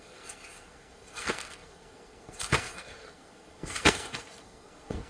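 Trampoline bouncing: four landings on the mat and springs, each a short sharp sound, evenly spaced about a second and a quarter apart, the third the loudest.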